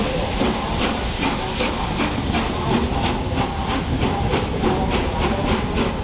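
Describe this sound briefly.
Three-cylinder steam locomotive (Peppercorn A1 Pacific 60163 Tornado) pulling away under steam: a steady hiss of steam.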